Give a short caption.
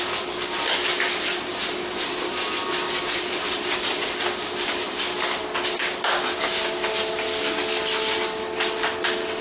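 Loose VHS magnetic tape rustling and crackling as it is handled and trodden on.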